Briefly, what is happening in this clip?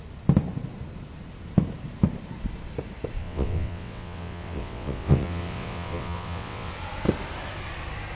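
Aerial fireworks shells bursting: a string of about a dozen sharp bangs at irregular intervals.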